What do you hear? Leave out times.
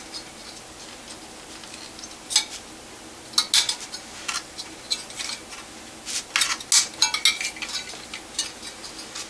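Irregular sharp clicks and metallic ticks as a CPU fan and its wire fan clips are handled and fitted against the aluminium fins of a Zalman CNPS10X Optima tower heatsink.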